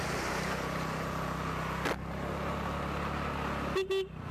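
A TVS Ntorq scooter being ridden: its engine drones steadily under loud road and wind noise, with a single knock about two seconds in. Near the end a horn gives one short toot.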